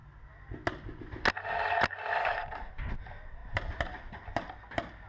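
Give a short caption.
Paintball markers firing during a game.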